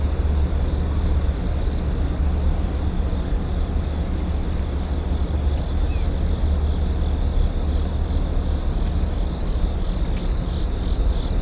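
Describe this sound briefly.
Insects chirring in a fast, even pulsing trill, over a steady low city rumble.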